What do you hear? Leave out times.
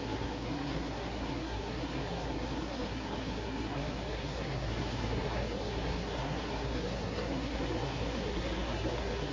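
A machine running steadily.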